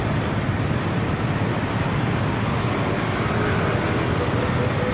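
Steady low rumble of street traffic passing nearby.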